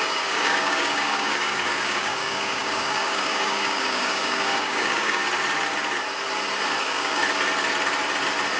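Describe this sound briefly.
Machine spindle turning a single-point fly cutter that is cutting a pocket into an aluminium piston crown: a steady running and cutting hiss with a constant whine.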